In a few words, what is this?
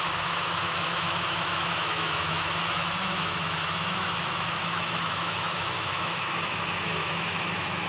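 heavy machinery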